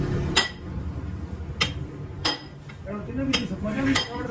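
Six sharp metallic clinks at uneven intervals, metal striking metal, each with a brief ring, over a steady low workshop hum.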